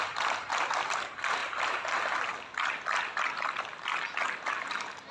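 A large group of schoolchildren clapping together in a quick, steady run of claps, then, about five seconds in, a loud short shout from the whole group.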